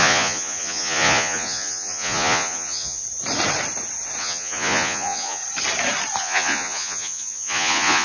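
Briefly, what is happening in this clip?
Insects calling in a steady high drone.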